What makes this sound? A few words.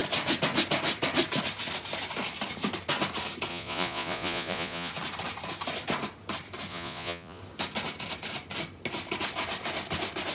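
shoe brush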